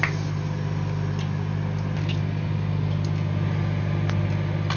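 Microwave oven running with a steady low mains hum, with a few faint scattered clicks over it.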